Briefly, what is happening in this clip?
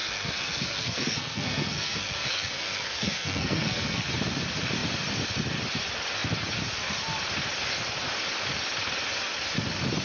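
Helicopter running on the ground with its rotor turning: a steady rush of engine and rotor noise with uneven low rumbles underneath.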